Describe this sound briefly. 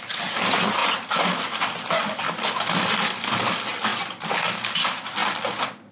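Aluminum foil crinkling and rustling as it is pressed and shaped around a plastic bottle.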